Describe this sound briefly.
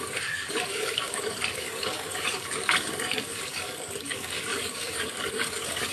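Milk squirting from the teats into a plastic bucket during hand milking: a continuous run of quick, splashy squirts that starts abruptly just after the opening and keeps an even pace.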